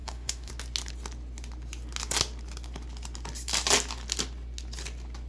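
Foil wrapper of a Digimon Card Game booster pack crinkling in short irregular bursts as it is handled and torn open, loudest about two and four seconds in.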